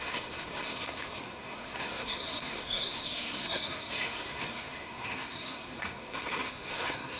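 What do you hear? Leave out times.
Soft rustling and light clicks of canvas and wooden toggles being handled.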